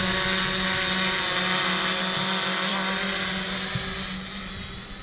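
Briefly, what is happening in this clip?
JJRC X11 Scouter quadcopter's motors and propellers buzzing steadily as it lifts off from a hand on automatic take-off and flies off to hover.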